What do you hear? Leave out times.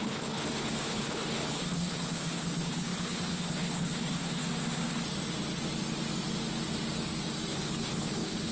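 Wood-Mizer LT15 portable bandsaw sawmill running, its engine humming steadily while the band blade saws through a white oak log. The engine note changes abruptly several times.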